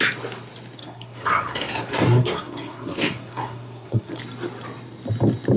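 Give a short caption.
Green plastic scoop scraping and knocking in a red plastic bowl, and soil mix being poured into a glass jar, as an irregular run of short scrapes and clicks.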